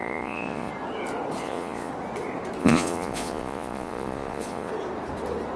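Boerboel puppy gnawing a stick: scattered faint crunches and clicks of teeth on wood, the sharpest a crack about three seconds in. Faint bird chirps sound in the first second or so.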